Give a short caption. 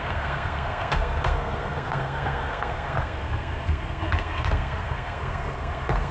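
Bachmann Class 121 OO-gauge model diesel railcar running on model railway track: a steady rumble and hum from its motor and wheels, with frequent sharp clicks as it rolls over the track.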